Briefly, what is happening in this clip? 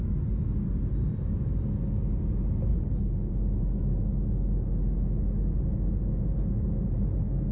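Cabin noise of an IndiGo Airbus A320-family jet climbing after takeoff: its turbofan engines running as a loud, steady low rumble with a steady hum on top, heard from inside the cabin.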